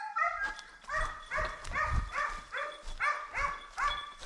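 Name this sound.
hound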